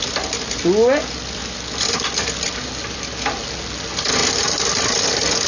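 Mountain bike drivetrain turned by hand: the chain running over the 7-speed rear cassette and derailleur with a fast hissing whirr and ticks, as the gears are shifted up. It pauses about two and a half seconds in and comes back louder about four seconds in.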